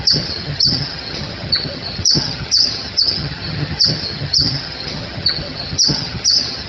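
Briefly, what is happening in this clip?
Indian palm squirrel calling.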